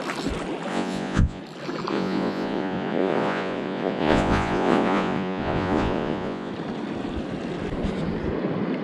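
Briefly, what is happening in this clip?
Shallow mountain river running steadily, with splashing as a wild brown trout is netted and handled.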